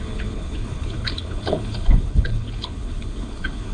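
Light clicks and small knocks over a low rumble, with one heavy thump about two seconds in: handling and knocking noise on a small fishing boat on the water.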